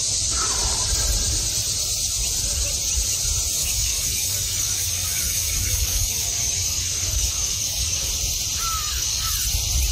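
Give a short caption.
Outdoor ambience with a steady high insect drone and a few bird calls.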